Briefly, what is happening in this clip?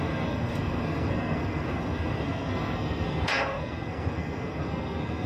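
Steady hum of shipboard machinery on deck.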